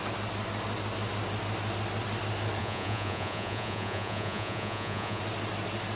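Power convertible top of a 1960 Dodge Dart Phoenix lowering: its electric top motor runs with a steady low hum while the top folds down.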